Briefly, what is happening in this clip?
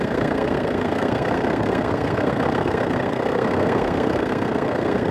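Husqvarna chainsaw's two-stroke engine, converted to power a giant-scale radio-control airplane, running steadily at a constant speed.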